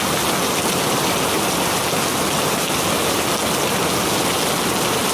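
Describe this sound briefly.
Steady, even rain-like hiss with no breaks or changes.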